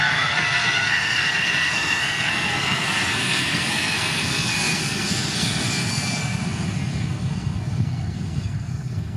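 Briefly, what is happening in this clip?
AirAsia Airbus A320's twin jet engines at take-off power on the runway roll: a loud fan whine with several steady tones over a heavy rush.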